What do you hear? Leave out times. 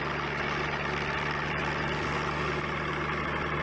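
A vehicle engine running steadily with an even drone.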